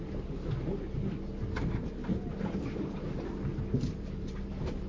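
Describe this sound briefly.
Wind rumbling on the microphone over the steady hum of an idling outboard motor, with scattered sharp clicks and knocks.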